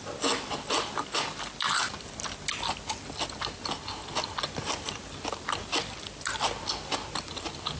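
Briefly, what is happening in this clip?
Close-miked mouth chewing a crispy battered dumpling.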